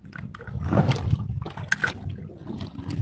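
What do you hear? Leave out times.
Water sloshing and lapping against a small outrigger boat's hull, with irregular clicks and knocks as a freshly caught fish is handled and unhooked.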